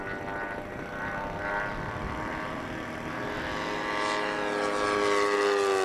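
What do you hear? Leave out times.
Supercharged YS 91 FZ engine of a radio-controlled P-51 Mustang racer at full throttle on a low, fast pass.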